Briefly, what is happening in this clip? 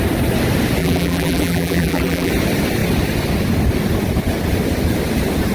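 Ocean surf breaking and washing up the beach in a steady rush, with wind rumbling on the microphone.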